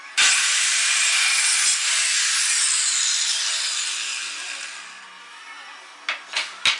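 Handheld electric circular saw starting abruptly and cutting through plywood for about a second and a half, then winding down with a falling whine as the blade coasts to a stop. Three sharp knocks of wood being handled come near the end.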